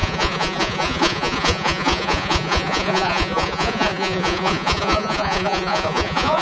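Sawmill machinery running with a steady hiss and a fast, even pulse of about seven beats a second while a teak log is shifted on the band-saw carriage. Near the end, a few rising-and-falling tones.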